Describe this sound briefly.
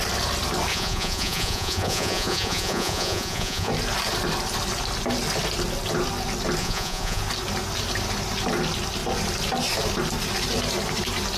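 Wooden spatula stirring thick chicken gravy in a nonstick pan: irregular knocks and scrapes against the pan over a wet, simmering sound.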